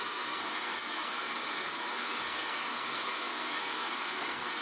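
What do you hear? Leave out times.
A steady, unchanging rushing noise.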